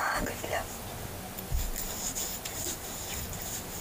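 A woman's brief whisper right at the start, then a soft low thump and faint tapping and rustling of hands handling small things close to the microphone.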